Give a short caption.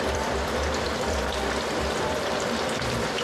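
Hot oil sizzling steadily around panko-breaded fish pieces deep-frying in a pan, with many small crackles. The oil is running hotter than 400°F.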